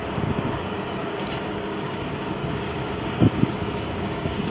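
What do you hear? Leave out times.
Jet engine noise from a Boeing 777-200 landing.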